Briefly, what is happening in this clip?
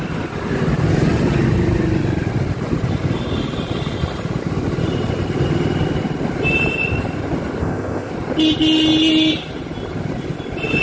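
Motorcycle running in city street traffic, with vehicle horns honking.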